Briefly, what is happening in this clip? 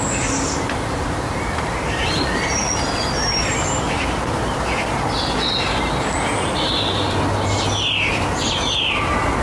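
Small birds chirping and calling, many short scattered chirps and trills, over a steady outdoor background hiss. A single sharp click with a momentary dropout comes late on.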